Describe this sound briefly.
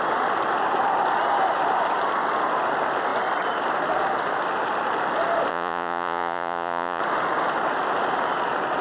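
A large theatre audience applauding steadily.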